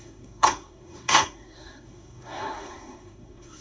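A person sniffing sharply twice, less than a second apart, then breathing out more softly.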